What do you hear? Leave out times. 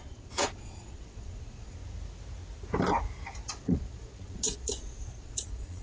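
Irregular small clicks and light rattles of hands handling and working automotive electrical wiring, the plastic-insulated wires and connectors knocking together, over a faint low hum.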